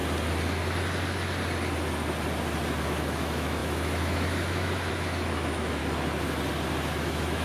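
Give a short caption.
Truck-mounted borewell drilling rig with an ELGi air compressor running steadily at work.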